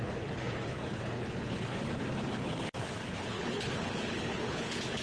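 BNSF coal hopper cars rolling past, a steady rumble and rattle of steel wheels on rail. The sound drops out for an instant about three seconds in.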